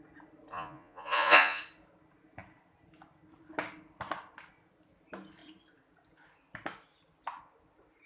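A metal spoon knocking and scraping against a plastic bowl as raw chicken pieces are stirred in wet batter: irregular clinks and taps, with one louder clatter about a second in.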